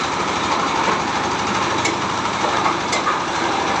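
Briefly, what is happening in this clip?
Coconut husk shredding machine running under a belt drive from a small stationary engine, with a steady mechanical din and frequent small knocks as husks are fed in and torn into coir fibre.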